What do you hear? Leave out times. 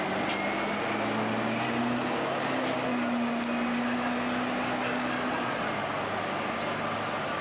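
A parade float chassis's engine running as the float is driven slowly.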